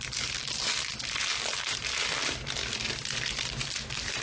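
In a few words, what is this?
plastic packaging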